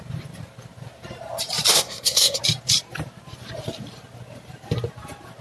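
Hands working masking tape onto a laptop keyboard and handling the plastic top case: rustling and crinkling with light clicks and taps, a sharper cluster of scraping noise about one and a half seconds in.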